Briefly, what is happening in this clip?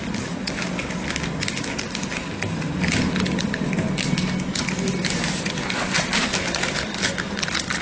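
A sheet of A4 paper crinkling and rustling as it is folded and creased by hand for origami, with many small crackles and a couple of soft knocks.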